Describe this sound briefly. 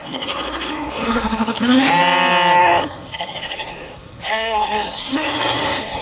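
Zwartbles lambs bleating over and over, many separate wavering calls, some overlapping.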